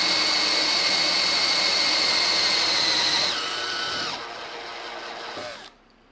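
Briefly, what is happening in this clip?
Electric drill running steadily at high speed as its specially machined bit cuts a divot into the shaft through the tapped set-screw hole of an aluminium hub.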